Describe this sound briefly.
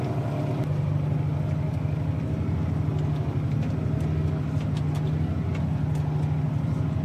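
Tractor's diesel engine running steadily under load as it pulls a four-furrow plough through the soil.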